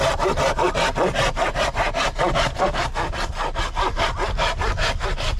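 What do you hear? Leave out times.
Dry branches cracking a few times and a louder crash of breaking wood as they are torn from a dead tree.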